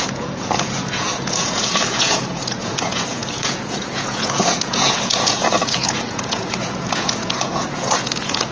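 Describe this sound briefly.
A hand squeezing and stirring thick chocolate cake dough into milk in a metal bowl, giving a continuous run of wet squelches and small slaps. It starts after a brief silence.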